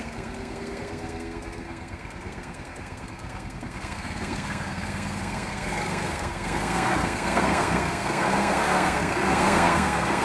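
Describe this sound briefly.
Yamaha Soul GT 125 scooter's single-cylinder four-stroke engine running on a test with its cylinder head cover and exhaust freshly refitted.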